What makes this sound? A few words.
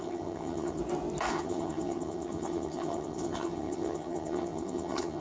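plastic cutlery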